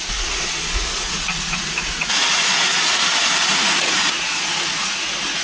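Pump-action hand pressure sprayer misting water onto a wall to wet it for lime render: a few light clicks, then a steady hiss of spray for about two seconds, starting about two seconds in.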